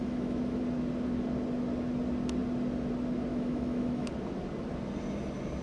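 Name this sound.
machinery hum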